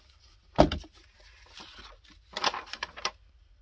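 A plastic glue bottle set down on the table with one sharp knock about a second in, then paper rustling as it is folded and pressed flat, around three seconds in.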